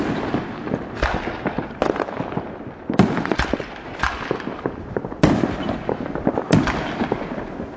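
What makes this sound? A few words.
fireworks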